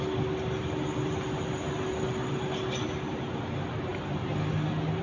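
Urban street traffic: a steady mix of car and motorcycle engines and tyre noise, with a constant low hum underneath.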